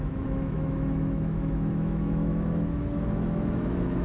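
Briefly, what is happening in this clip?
Volkswagen Golf GTI TCR's turbocharged four-cylinder engine under hard driving, heard from inside the car.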